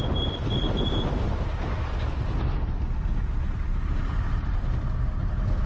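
SUV driving over a rough dirt mountain road: steady engine and road rumble with wind on the microphone. A run of about four short high beeps sounds about half a second in.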